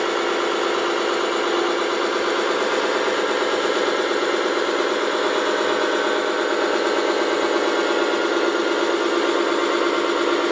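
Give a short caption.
Steady engine sound from a radio-controlled Liebherr LTM 1055 mobile crane model as it drives slowly up a ramp.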